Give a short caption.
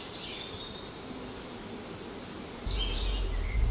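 Wild birds chirping and calling now and then, in short high phrases over a quiet woodland background.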